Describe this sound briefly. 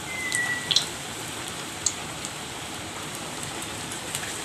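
Bonda batter balls deep-frying in hot oil: a steady sizzle with frequent sharp crackles and pops.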